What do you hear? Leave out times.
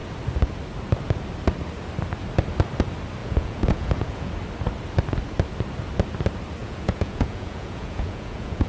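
Fireworks display.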